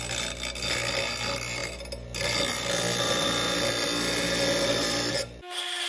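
Bench grinder wheel grinding a chromoly steel disc-brake tab held in locking pliers: a steady grinding hiss over the motor's hum, with a short break a little over one and a half seconds in. Near the end the low hum drops away abruptly while the grinding goes on.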